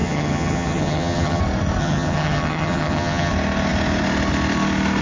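A motor running steadily: a low rumble with a steady hum.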